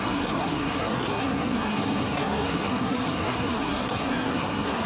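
Steady mechanical hum over a bed of noise, with a few faint knocks scattered through it, fitting the butcher's knife striking the wooden chopping block.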